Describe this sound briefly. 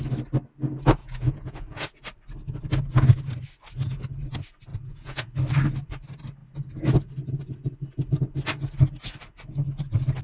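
Small metal parts, nuts and screws clicking and scraping against each other and against a small spanner and hex key while a metal construction-kit truck is bolted together. The clicks come irregularly throughout, over a steady low hum that swells and fades.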